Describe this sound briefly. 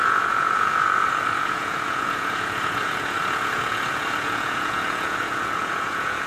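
Onboard sound of a Mash Cafe Racer 250 motorcycle under way: its engine runs on steadily under wind noise.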